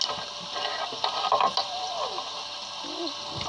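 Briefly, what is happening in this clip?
Scuba regulator exhalations underwater.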